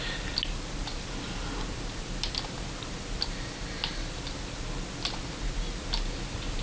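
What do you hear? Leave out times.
Computer mouse button clicking at irregular intervals as items are picked up and dropped, over a faint low hum.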